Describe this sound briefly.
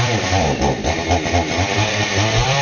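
Two-stroke chainsaw being started.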